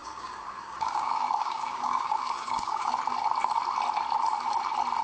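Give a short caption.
Water streams falling from a Kelvin water dropper's two collectors into metal cans.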